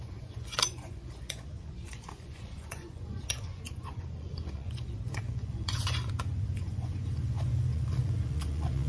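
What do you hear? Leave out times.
Close-up chewing and crunching of crisp fresh leaves wrapped around raw beef, with scattered sharp crunches.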